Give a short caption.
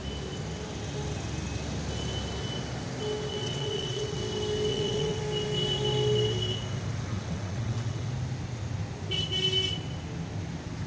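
Small vintage cars driving slowly past one after another, engines running and tyres on a wet road, with car horn notes.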